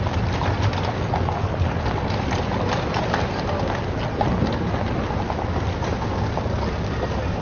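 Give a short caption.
Horse hooves clip-clopping on a paved street, with many small clicks and knocks over a steady background noise.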